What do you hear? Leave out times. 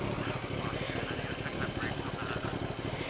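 A few thumps and rustles.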